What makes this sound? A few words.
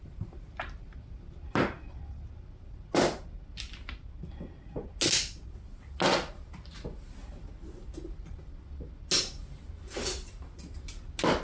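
mahjong tiles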